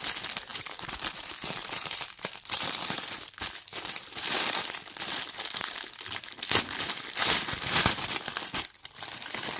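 Heavily taped small parcel being torn open by hand, its packaging crinkling and ripping in an uneven run of rustles and tears, with a short lull near the end.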